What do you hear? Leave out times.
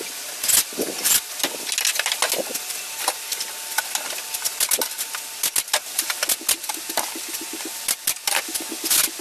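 Cordless driver running in short bursts, driving screws into cabinet panels, amid sharp knocks and clatter of boards and tools being handled.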